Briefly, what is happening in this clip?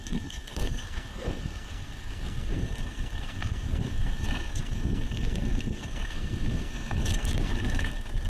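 Mountain bike riding a dirt singletrack: knobby tyres rumbling over the trail, wind buffeting the microphone, and scattered rattles and knocks from the bike over roots and stones.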